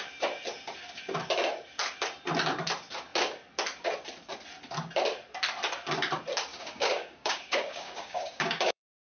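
A group doing the cup-rhythm routine: hand claps and cups tapped, passed and knocked down on tabletops in a repeating pattern. It cuts off suddenly near the end.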